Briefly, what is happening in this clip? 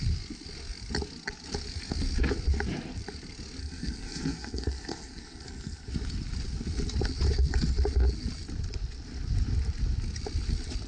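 An Evil Insurgent full-suspension mountain bike riding a trail: its tyres run over the dirt and it rattles and knocks in quick irregular clicks over the bumps.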